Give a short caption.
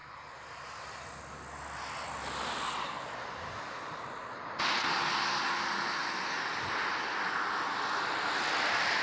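A car coming along the road.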